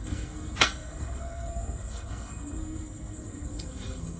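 A meat cleaver chopping boiled pork intestines on a plastic cutting board: one sharp chop about a second in, with a few much fainter cuts. A steady high whine and a low rumble run underneath.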